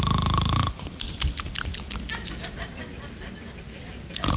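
A man imitating a loud rasping snore into a handheld microphone, lasting about a second, then a run of short clicks and a shorter snort near the end.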